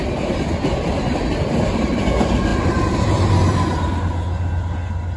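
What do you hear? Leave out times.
Empty ore hopper cars of a long freight train rolling past at speed, wheels clattering over the rail joints, with wind on the microphone.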